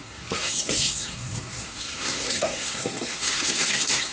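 Water splashing in a bowl as chopped tapioca pieces are washed by hand, in uneven bursts with a few small knocks of the pieces against the bowl.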